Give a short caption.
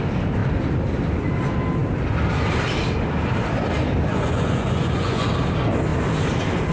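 Freight train of covered hoppers and tank cars rolling slowly past, its steel wheels giving a steady low rumble on the rails.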